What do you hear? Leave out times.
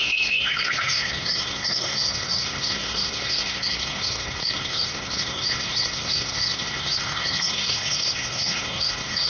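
Outdoor nature ambience fading in.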